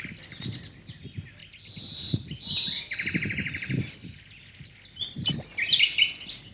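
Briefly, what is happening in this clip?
Songbirds chirping and singing over and over, with short chirps and buzzy trills repeating, and low muffled rumbles now and then underneath.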